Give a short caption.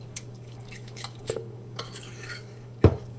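Metal fork stirring and mashing tuna salad in a ceramic bowl: scattered clicks and scrapes of the fork on the bowl, with the wet, mayonnaise-soaked mixture squishing.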